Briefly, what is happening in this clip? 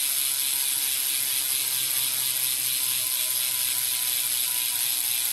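Animal Javelin BMX cassette rear hub freewheeling as the wheel coasts. Its pawls click over the ratchet ring so fast that they blend into a steady buzz, which slowly drops in pitch and level as the wheel winds down.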